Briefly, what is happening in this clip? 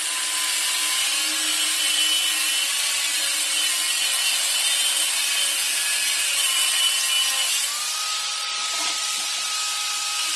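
Angle grinder with a cut-off disc cutting through a steel tractor exhaust pipe and its heat shield: a continuous whine with a gritty hiss.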